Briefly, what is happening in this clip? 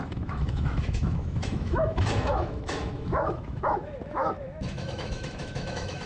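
A mob of hoggets (young sheep) bleating with wavering, quavering calls, with dogs barking among them.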